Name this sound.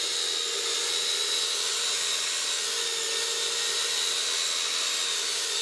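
machine noise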